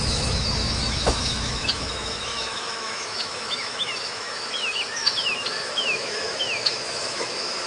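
Night insects keep up a steady high trill. A few short falling chirps sound over it in the middle.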